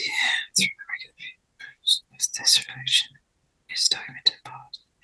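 A person's voice speaking very softly in short, broken snatches, close to a whisper.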